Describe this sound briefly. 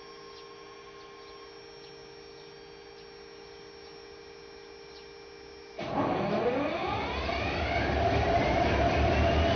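Electroputere-built, GM-engined Class 65 diesel-electric locomotive starting up: a steady hum with light regular ticking while the engine is pre-lubricated.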